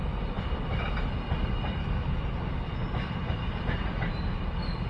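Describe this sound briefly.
Loaded double-stack container wagons of a freight train rolling past close by.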